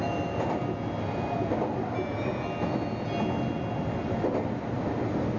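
Meitetsu 1200 series electric train running at speed, heard from inside: a steady rumble of wheels on rail. Faint high-pitched squeals come and go from just after the start to about halfway through.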